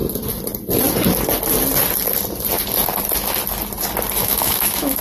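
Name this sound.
plastic bag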